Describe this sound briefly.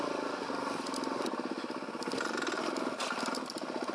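Suzuki DRZ400E trail bike's single-cylinder four-stroke engine running as it is ridden on single track. Its pitch rises and falls with the throttle, with brief loud bursts of noise now and then. The rider says something is not right with the bike and that something is slipping.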